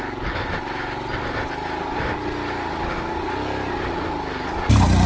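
Off-road motorcycle engine revving, its pitch rising and falling unevenly. A sudden louder low rumble comes in about four and a half seconds in.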